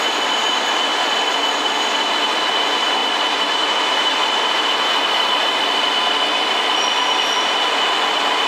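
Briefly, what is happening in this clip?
E2 series Shinkansen trainset pulling out along the platform at low speed: steady running noise with a high whine.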